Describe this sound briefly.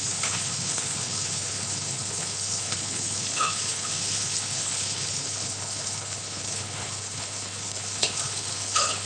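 Hot frying pan of softened red peppers and onions sizzling, the sizzle slowly dying down, with a few light clinks of a metal spoon against the pan.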